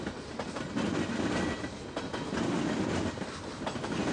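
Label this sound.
freight train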